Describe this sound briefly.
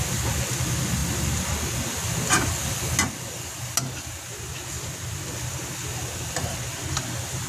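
Ground pork with onions and carrots frying in a metal pan, with a steady sizzle.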